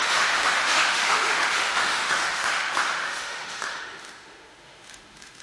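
Audience applauding, dying away about three and a half to four and a half seconds in.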